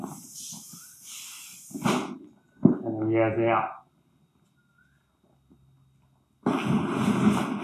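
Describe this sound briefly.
Heavy canvas swag being handled and folded on a concrete floor.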